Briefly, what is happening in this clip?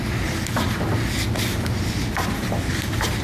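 Gloved hands turning a threaded rock-drill accumulator by hand in a bench vise.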